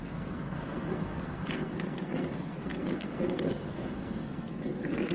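Steady surf on a pebble beach with wind on the microphone, broken by a few short clacks of pebbles knocking together.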